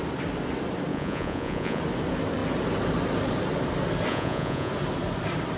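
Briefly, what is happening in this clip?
Several rental go-kart engines running as a pack of karts drives past on the track.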